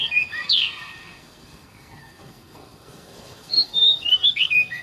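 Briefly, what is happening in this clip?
Magpie-robin singing.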